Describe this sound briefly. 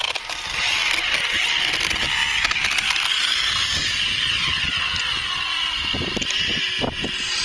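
Electric motors and propellers of foam RC planes whining, the pitch rising and falling with the throttle.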